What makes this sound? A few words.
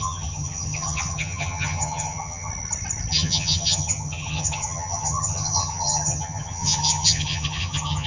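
baby birds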